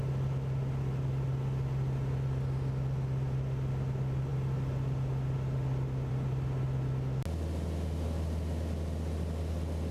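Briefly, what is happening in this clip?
Mooney M20J's four-cylinder Lycoming engine and propeller droning steadily, heard inside the cabin.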